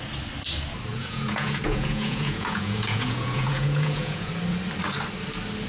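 Plastic cling film being pulled off its roll and spread on a marble worktop: scattered crackles, clicks and taps, with a sharp click about half a second in, over a steady low hum.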